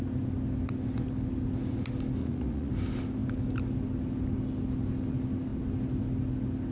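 Steady low background hum with a few sharp, light clicks, the loudest about two seconds in, from a metal needle driver and thumb forceps handling a suture.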